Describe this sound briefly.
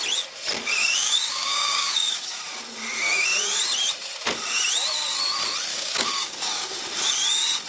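Onboard sound of a radio-controlled racing truck.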